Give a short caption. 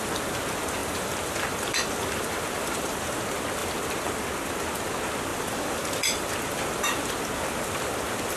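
Steady rain falling, with a handful of louder single drops ticking close by.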